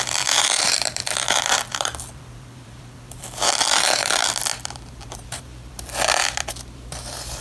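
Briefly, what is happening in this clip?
Knife blade pressed down through a slab of packed, dyed crunchy sand, a crisp crunch with each cut.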